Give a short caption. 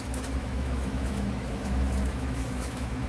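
Light paper rustling as a sticky note is peeled off its pad and handled, over a steady low hum.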